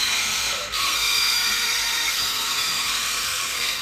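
Small electric gear motors of a Huina 1592 1:14-scale RC excavator whining steadily as they drive the boom and bucket, with a brief break about a second in when one motion stops and the next starts.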